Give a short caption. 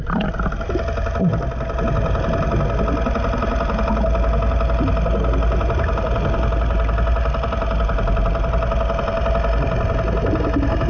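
An engine on the outrigger boat running steadily, heard underwater as a steady hum with heavy low rumble, mixed with the bubbling of a hookah diver's exhaled breath.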